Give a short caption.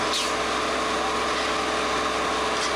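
Plasser & Theurer 08-16 compact tamping machine running steadily.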